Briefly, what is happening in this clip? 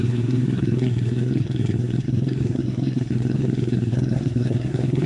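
Single-cylinder four-stroke engine of a 170cc Detroit Welsh Pit Bike idling steadily.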